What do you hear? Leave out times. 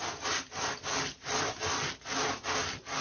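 Hand roller rolled back and forth over a diamond painting canvas, pressing it onto foam board glued with contact cement.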